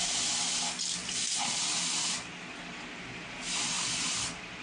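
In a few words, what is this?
water faucet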